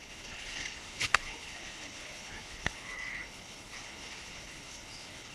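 Two sharp knocks about a second and a half apart, the first the louder, followed right after the second by a short rising voice-like cry.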